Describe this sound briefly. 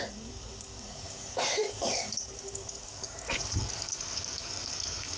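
Jalebi batter frying in hot oil, a steady high sizzling hiss as the batter is squeezed in from a plastic bottle. A few brief sharper sounds sit over it.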